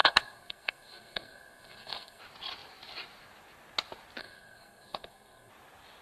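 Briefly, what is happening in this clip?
Computer mouse clicking: about nine sharp, irregular clicks.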